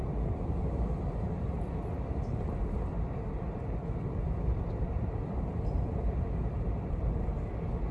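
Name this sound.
vehicle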